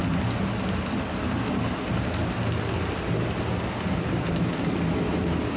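HO scale model passenger coaches rolling along metal track: a steady rushing hiss with light scattered clicks of the wheels over the rails and a low hum underneath.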